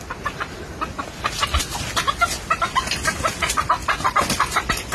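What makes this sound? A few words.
chicken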